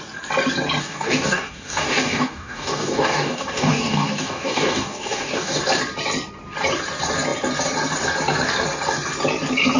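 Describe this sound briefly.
Strawberry wine poured from a glass jar through a plastic funnel into a glass wine bottle, gurgling and glugging unevenly as the bottle fills. It starts abruptly.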